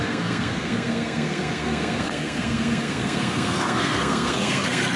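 Street traffic noise: a steady hum of road traffic, with a vehicle passing and growing louder in the last two seconds.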